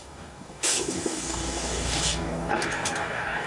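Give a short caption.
A homemade aluminium-melting forge running with a loud, steady rushing noise and a thin high whine.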